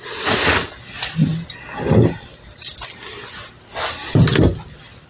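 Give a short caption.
A run of short clinks, knocks and scrapes from a set of metal measuring spoons and a ceramic canister with a metal clamp lid being handled on a kitchen counter.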